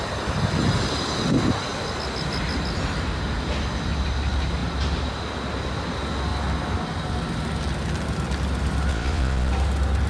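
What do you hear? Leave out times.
Steady low rumble of wind and road noise while riding a bicycle along a roadside bike path.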